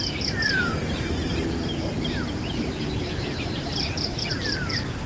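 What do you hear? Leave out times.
Birds calling and chirping over a steady low background rumble.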